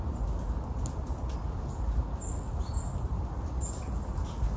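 Small birds chirping now and then, short thin high calls, over a steady low background rumble.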